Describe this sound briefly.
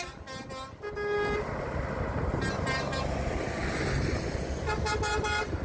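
A convoy of heavy trucks driving past with their diesel engines running, while their horns sound again and again.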